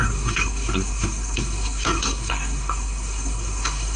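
Light, irregular plastic clicks and taps, with two sharper ones about two seconds in, as the plastic lid of a Miele C3 vacuum's motor casing is handled and turned to line it up with the casing.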